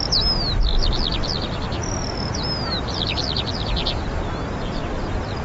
Where radar was developed during WWII.